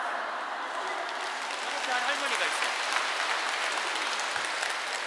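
Audience applauding steadily, with scattered voices mixed in.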